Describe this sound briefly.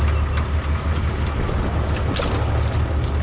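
Steady low rumble of a fishing boat's engine idling.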